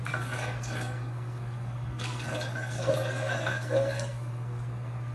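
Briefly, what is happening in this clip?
Blue-coloured water poured slowly from a small cup into a tall graduated cylinder, trickling and dripping onto the glycerin layer below, over a steady low hum.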